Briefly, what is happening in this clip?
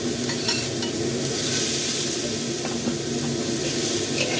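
Stir-frying in a wok: julienned chayote, carrot and fried fish tofu sizzling in oil while a metal spatula scrapes and taps against the wok in short irregular clicks.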